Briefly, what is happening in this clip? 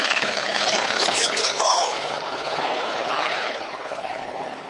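Twin-engine propeller airplane flying low past along the runway and climbing away. The engine drone drops in pitch as it goes by.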